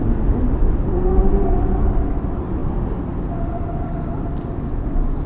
Rouen, France - Jeanne d'Arc bridge
Below the Jeanne d'Arc bridge, with the heavy sound of the tramways.